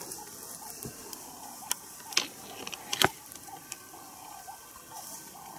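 Outdoor bush ambience: a soft steady hiss with a short call repeated about three times a second, and three sharp clicks around the middle, the last and loudest about three seconds in.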